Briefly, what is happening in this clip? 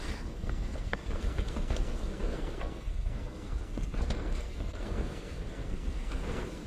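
Mountain bike riding fast down a dirt forest singletrack: knobby tyres rolling on the soil and wind rushing over the camera microphone, with short knocks and rattles from the bike over bumps.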